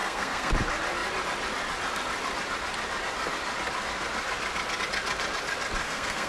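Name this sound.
engine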